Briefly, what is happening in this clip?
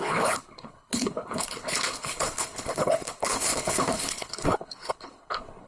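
A sealed cardboard hobby box of trading cards being handled and torn open by hand: a run of clicks, taps and scrapes on cardboard.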